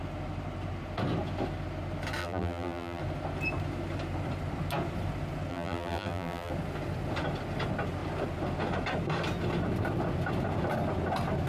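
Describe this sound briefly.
Kobelco SK260LC-10 excavator's diesel engine running steadily while it drives down off a lowboy trailer, its steel tracks clanking over the ramps and ground.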